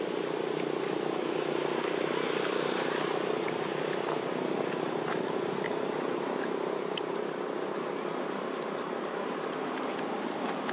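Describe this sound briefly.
A distant engine drone over steady outdoor background noise.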